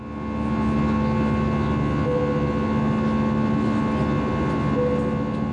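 Airliner cabin noise in flight: a steady engine and airflow drone with several held tones, fading in over the first second.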